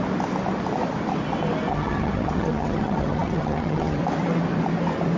Speakers Corner on a Weekday - July 15, 2009. Unit 2 Architectural Association
UK, 15 July